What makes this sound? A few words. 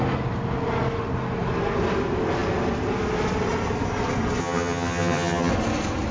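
vehicle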